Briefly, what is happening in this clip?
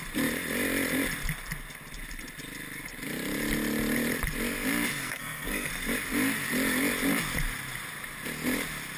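Enduro motorcycle engine revving up and easing off over and over as the bike is ridden along a rough, snowy trail, heard from a helmet-mounted camera. Occasional sharp knocks and rattles come from the bike over bumps.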